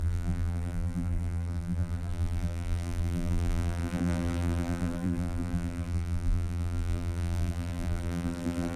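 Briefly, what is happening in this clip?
Wind rumbling on the microphone.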